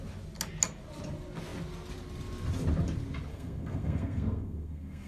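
1970s U.S. Elevator hydraulic elevator heard from inside the car: two sharp clicks just under half a second in, then a low rumble that builds from about one and a half seconds in with the sound of the sliding door.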